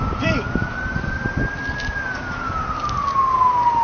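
Siren wailing in a slow cycle: a single tone climbs for about two seconds and then falls away.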